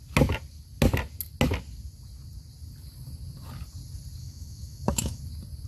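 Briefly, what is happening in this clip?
A cleaver chopping on a wooden chopping board. Sharp knocks come in short irregular runs of two to five, with pauses between the runs.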